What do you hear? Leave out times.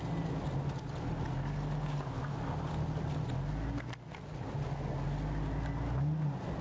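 Engine of a 4x4 driving steadily along a rough dirt trail.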